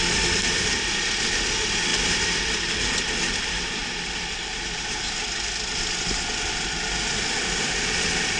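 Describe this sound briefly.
Onboard sound of a rental go-kart at racing speed: its engine running steadily, heard as a continuous mechanical rattle and buzz from the vibrating chassis, with no big rises or drops.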